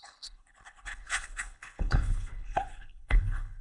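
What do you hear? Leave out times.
Handling sounds at a leather bench: rubbing.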